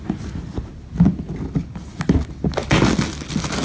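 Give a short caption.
Soft handling taps on a cardboard box.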